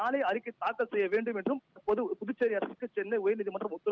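Speech only: a man talking continuously over a telephone line, the voice narrow and thin.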